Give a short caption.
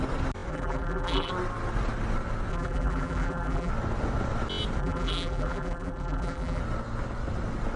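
Steady wind and engine noise of a motorcycle riding along a highway.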